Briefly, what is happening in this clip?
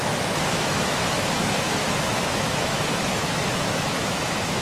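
Waterfall and shallow river rapids rushing steadily.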